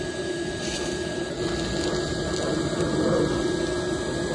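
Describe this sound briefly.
TIG welding arc burning steadily on steel from a Tooliom TL-200T high-frequency TIG welder: a continuous hissing buzz with a steady hum.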